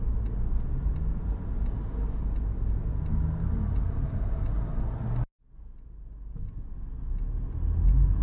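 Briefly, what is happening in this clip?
Car cabin noise of engine and tyres while driving.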